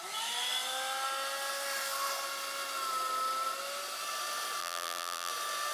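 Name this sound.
hand blender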